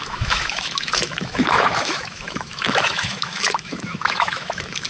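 Double-bladed paddle strokes dipping into and pulling through lake water beside an inflatable kayak, with irregular splashes and drips.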